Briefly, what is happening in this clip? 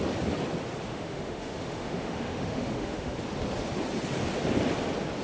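Ocean surf: a wave breaking all along its length at once in a closeout, with whitewater rushing in toward the shore.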